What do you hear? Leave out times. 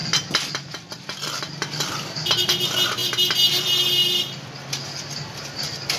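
Steel shovel scraping and digging into a pile of gravel on concrete, the stones clinking and rattling against the blade in quick irregular knocks.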